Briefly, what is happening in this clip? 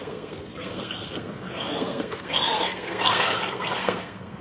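Brushless electric motor of a hopped-up Traxxas rally RC car whining as it is revved hard again and again, its pitch rising and falling with each burst of throttle.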